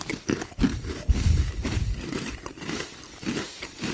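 Someone chewing crunchy soy-sauce-glazed rice crackers: an irregular run of crisp crunches and bites, with a few heavier thuds in the middle.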